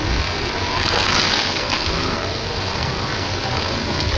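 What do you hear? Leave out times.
Small waves lapping and washing against rocks and pebbles at the water's edge, a steady sea-shore wash with a low rumble underneath.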